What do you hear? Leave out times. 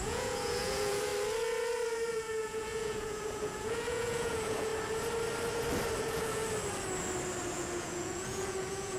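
Racing quadcopter's brushless motors (Cobra 2204 2300Kv on 5-inch bullnose props) whining at high speed, heard from on board.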